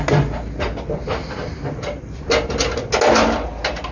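ToughBuilt folding metal sawhorse being unfolded by hand: scattered clicks and metal clatter as a leg is released from the folded frame, with one sharp knock about three seconds in.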